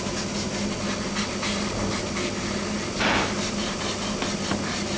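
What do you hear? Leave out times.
Pencil strokes scratching on drawing paper over a steady low room hum.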